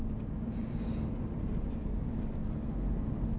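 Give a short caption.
Car engine and road noise inside the cabin of a car driving along a highway: a steady low rumble and hum.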